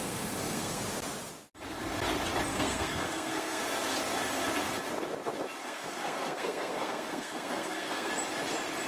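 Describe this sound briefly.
Freight train of covered wagons rolling past with steady wheel and rail noise.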